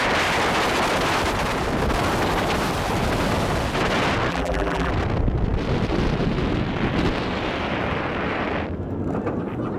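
Rushing wind over the microphone as the Kingda Ka roller coaster train runs at speed, over a deep rumble from the moving train. The rush thins out about eight and a half seconds in, then swells again just before the end.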